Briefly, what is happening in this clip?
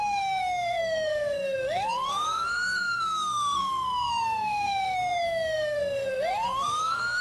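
Emergency-vehicle siren in wail mode, loud.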